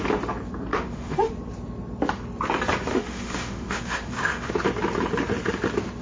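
Plastic wrap being picked at and pulled off its roll in the box: scattered light clicks, scratches and crinkles, with a denser rustle of the film about four and a half seconds in.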